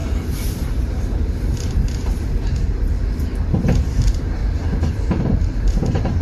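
Tram running along street track, heard from on board: a steady low rumble, with a few brief clatters about four seconds in and again around six seconds.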